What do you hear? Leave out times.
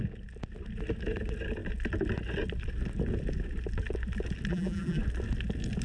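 Underwater sound heard through a camera housing while a diver moves along a reef: a muffled low rumble of water with faint scattered crackling and a few sudden knocks.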